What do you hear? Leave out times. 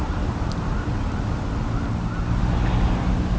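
An emergency vehicle siren sounding in a slow rising wail.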